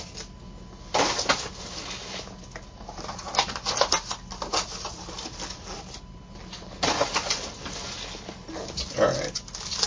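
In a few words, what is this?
plastic wrapper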